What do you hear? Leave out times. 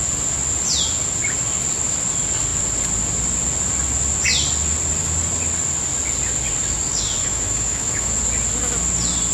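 Steady high-pitched drone of tropical insects.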